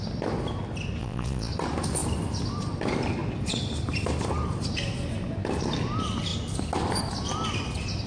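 Tennis rally on a hard court: ball struck by rackets and bouncing, a sharp knock about every second and a half, with short squeaks between the shots.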